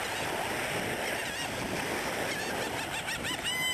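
Seagulls calling, a quick series of short cries starting about two and a half seconds in, over the steady wash of small waves on the shore.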